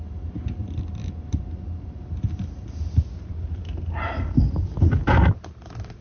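A cat rubbing its fur against the microphone: scratchy brushing and clicking about three and a half seconds in, lasting under two seconds, after a near-silent start.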